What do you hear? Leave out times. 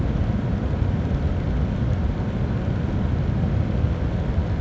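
Rain falling steadily on a car's roof and windshield, heard from inside the cabin: a dense, even hiss over a low rumble.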